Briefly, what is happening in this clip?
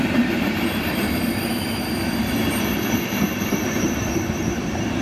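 PKP Intercity passenger coaches of an arriving train rolling past a platform with a steady rumble of wheels on rail.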